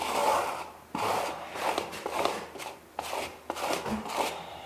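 Trowel scraping over Kerdi waterproofing membrane bedded in wet thinset, in a run of short strokes about two a second, smoothing the membrane flat and working excess mortar out.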